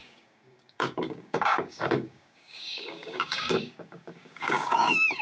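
Plastic model horses knocking and scraping on a wooden floor as they are handled, with a cluster of taps a second or so in. Near the end a brief high voice slides down in pitch.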